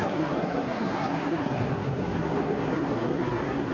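Steady outdoor background noise: a dense, even hiss with a faint low hum. It cuts in abruptly just after a moment of silence.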